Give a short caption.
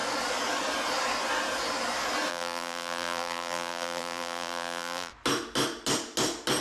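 Hammer blows driving a sealed wheel bearing into a motorcycle wheel hub through a driver.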